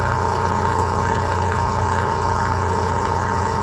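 A 15 W Toshiba loudspeaker playing a 30 Hz sine wave from a function generator through a small amplifier, giving a steady low buzzing drone as it vibrates a wooden test plate.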